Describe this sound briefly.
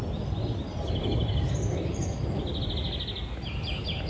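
Outdoor ambience with small birds chirping throughout.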